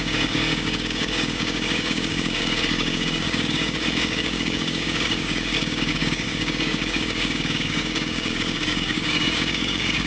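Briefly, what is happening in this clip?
Freshly rebuilt Honda UMK40 two-stroke brush cutter engine idling.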